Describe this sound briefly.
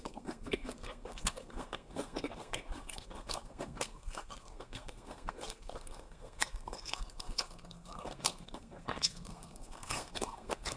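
Crisp deep-fried purple rice cakes being bitten and chewed close to a clip-on microphone: a dense run of crackling crunches, with a few louder bites.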